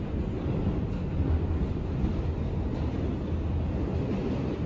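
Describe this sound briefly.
R142 subway car running through a tunnel, heard from inside the car: a loud, steady rumble of wheels on rail and car body.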